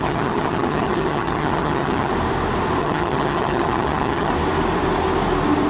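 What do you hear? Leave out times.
ScotRail Class 158 diesel multiple unit running past on curved track, its engine and wheel rumble slowly growing louder.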